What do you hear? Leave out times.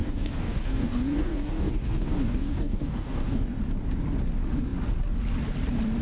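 Wind buffeting the microphone in a steady low rumble, with surf noise and a wavering low moaning tone running underneath.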